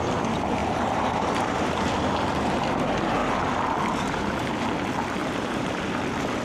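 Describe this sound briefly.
Steady rush of wind and tyre noise on a chest-mounted action camera during a bicycle ride.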